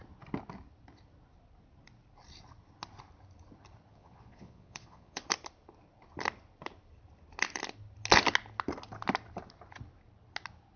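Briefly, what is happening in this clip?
Foil wrapper of a Kinder Surprise egg crinkling and tearing as it is peeled off by hand, in irregular crackling bursts with a few sharper snaps.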